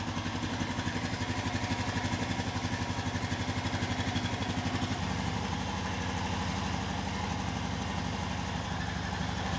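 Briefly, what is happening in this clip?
2021 Honda Rubicon 520 DCT ATV's single-cylinder engine idling steadily, freshly started after an oil change.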